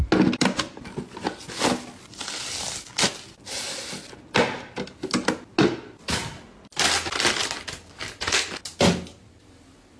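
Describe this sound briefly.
Plastic packaging crinkling and rustling as it is handled, in a string of short separate bursts with occasional thunks of items being set down.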